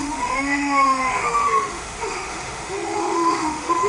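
A young boy crying in two long wavering wails, his voice run through a pitch-shifting 'G Major' effect that stacks several copies of it at different pitches.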